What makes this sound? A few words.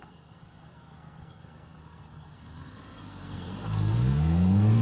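SUV engine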